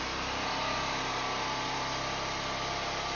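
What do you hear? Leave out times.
A small engine running steadily, a continuous mechanical drone.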